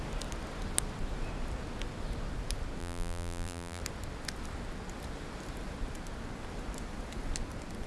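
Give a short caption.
Wood campfire of stacked logs crackling, with sharp pops scattered through, a few standing out louder, over a steady low rumbling noise.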